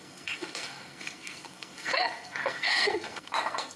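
Hand mixing chopped dried fruit in a steel pot, with faint light clicks against the metal; a brief bit of voice comes in about halfway through.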